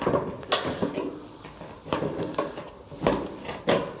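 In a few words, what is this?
tin snips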